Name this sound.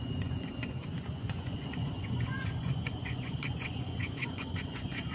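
socket wrench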